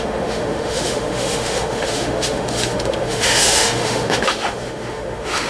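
Handmade paper bag of 12 by 12 paper being pushed in and folded down by hand: paper rustling and rubbing, with a louder, brighter scrape about three seconds in.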